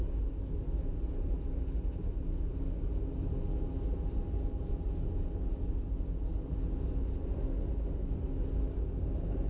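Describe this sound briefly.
Disneyland Monorail train running, heard from inside its cabin: a steady low rumble with a constant electric hum over it.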